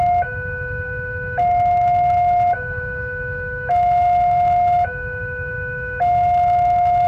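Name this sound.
level crossing alarm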